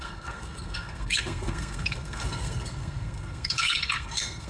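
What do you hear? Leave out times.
Caged budgerigars giving short, sharp squawks and chirps.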